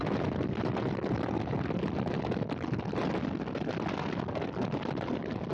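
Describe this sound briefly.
Motorcycle riding at speed: steady wind rush buffeting the bike-mounted camera's microphone, over engine and road noise.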